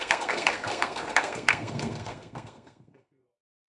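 Small audience applauding, a dense patter of hand claps, cut off abruptly about three seconds in.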